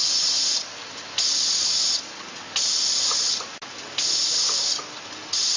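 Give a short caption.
Eyedrop filling and capping machine running through its cycle.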